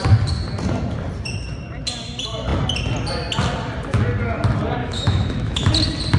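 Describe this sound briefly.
Basketball game on a hardwood gym court: the ball bouncing in sharp knocks, short high squeaks, and indistinct shouting from players and onlookers, echoing in the large hall.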